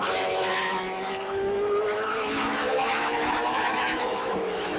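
Several Formula 3000 cars' 3-litre V8 racing engines running at high revs on track, their overlapping pitches sliding up and down as they pass.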